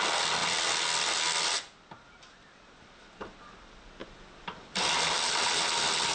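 Cordless power driver spinning a Torx bit on a long extension to undo an airbox bolt. It runs loudly and stops abruptly under two seconds in, then there are a few light clicks, and it runs again for about two seconds near the end.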